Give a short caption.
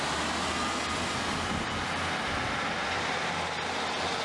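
Diesel multiple unit's underfloor diesel engine running hard as the train pulls away and passes, a steady low drone with rail noise.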